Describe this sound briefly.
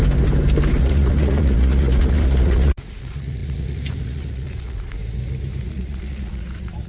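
Toyota LandCruiser driving on a rough dirt track, heard from its bonnet: a loud, steady rumble of engine, tyres and wind, with scattered knocks from the rough surface.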